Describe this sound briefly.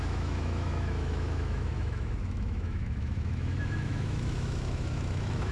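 Off-road vehicle driving, its engine running with a steady low drone and road noise.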